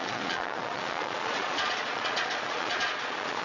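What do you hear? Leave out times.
Sawmill machinery running: steel roller and chain conveyors clattering with frequent knocks of timber and metal.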